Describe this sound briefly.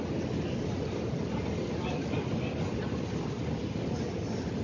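Steady low rumble of a long Underground station escalator running, with indistinct voices of passengers around it, the sound held steady and unbroken.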